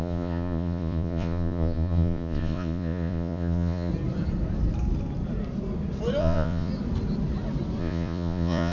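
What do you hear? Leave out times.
Outdoor city ambience.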